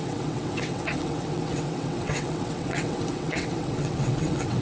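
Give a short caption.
Kitchen knife chopping fresh parsley on a wooden cutting board.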